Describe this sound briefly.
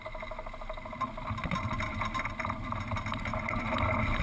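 Wind and water noise at the masthead of a small sailboat under way.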